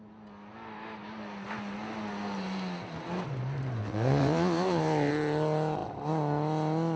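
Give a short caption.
Rally cars passing one after another at racing speed on a tarmac stage, the first a first-generation Renault Clio, each engine revving hard, its note climbing through the gears and dropping on lift-off and downshifts.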